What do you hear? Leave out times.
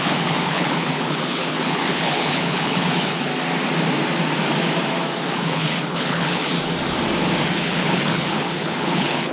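Atom X20 HVLP spray gun hissing steadily as it lays down a pearl midcoat, the trigger held in long passes.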